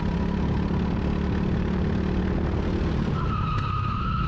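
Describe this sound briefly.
Bizkart racing kart's engine running hard at speed, its pitch rising and falling with throttle through the corners.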